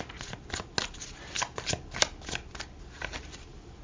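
Tarot deck being shuffled by hand: a soft, irregular run of short card clicks and flicks.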